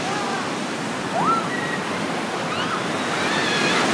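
Steady rushing background hiss with several short whistled bird calls over it: one quick rising whistle about one and a half seconds in, and a few more thin whistles near the end.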